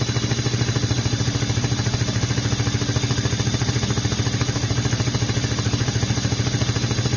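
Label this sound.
snowmobile engine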